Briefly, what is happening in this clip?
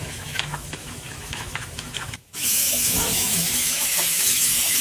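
Aerosol foam drain cleaner hissing as it is sprayed into a sink drain.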